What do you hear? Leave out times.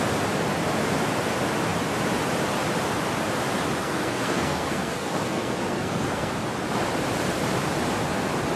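Ocean surf breaking and washing in over shoreline rocks: a steady rush of waves and foam that swells and eases gently.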